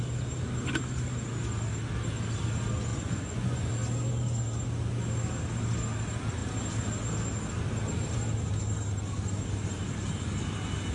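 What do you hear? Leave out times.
Mahindra Thar's engine running with a steady drone as the SUV drives through a soft, harvested paddy field, its tyres churning the straw and dirt.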